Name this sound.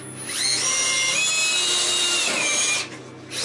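drill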